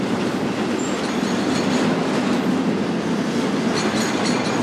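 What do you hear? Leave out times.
BNSF intermodal freight train cars rolling past.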